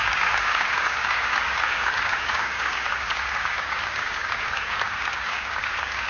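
A large audience applauding steadily: many hands clapping together in a dense, even patter.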